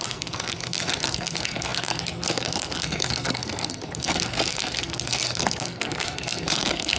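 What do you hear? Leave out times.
Plastic wrapper of a Safeguard soap bar crinkling as it is pulled open and peeled off the bar by hand.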